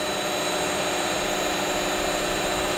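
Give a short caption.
Marine travel lift's engine and hydraulic drive running steadily.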